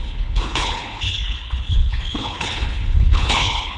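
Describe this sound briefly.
Squash rally: the ball striking rackets and the court walls in sharp cracks at uneven intervals, with short high squeaks from players' shoes on the wooden court floor.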